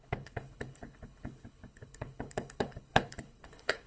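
Clear acrylic stamp block dabbed again and again onto a black ink pad to ink the stamp: a run of quick, light clicking taps, several a second, with two louder knocks near the end.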